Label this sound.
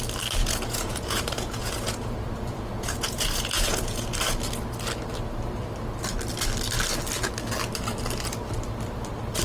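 card pack wrapper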